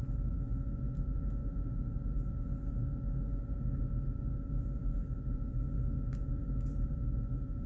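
Room tone: a steady low hum with a faint constant high-pitched tone over it, and a few faint clicks, one a little sharper near the middle.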